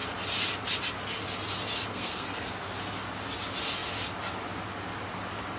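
A cloth pad rubbed in quick back-and-forth strokes over wooden slats, wiping on a first coat of varnish. The strokes stop after about four and a half seconds.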